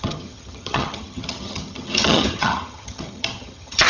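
Nail gun firing a nail into a green willow chair frame: one sharp, loud shot about three and a half seconds in, after lighter clicks and knocks as the tool is set against the wood.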